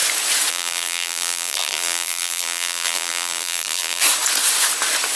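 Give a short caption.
Handling noise over a steady hiss.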